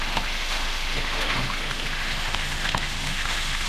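Mojarras (small pan fish) frying in hot oil: a steady, dense sizzle with many small crackles and pops.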